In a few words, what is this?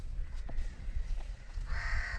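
crow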